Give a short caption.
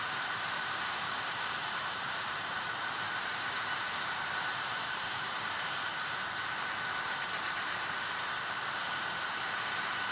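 Rolls-Royce Spey turbofan engines of a Hawker Siddeley Nimrod running steadily on the ground: a constant jet whine with two fixed high tones over a broad rush of air, neither rising nor falling.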